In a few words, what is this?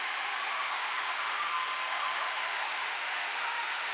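applause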